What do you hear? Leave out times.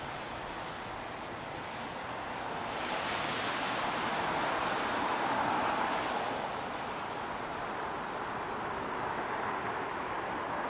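City road traffic.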